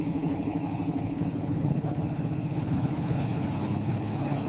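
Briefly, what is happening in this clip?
Plymouth Barracuda muscle car's engine and exhaust running steadily at low revs as it drives past.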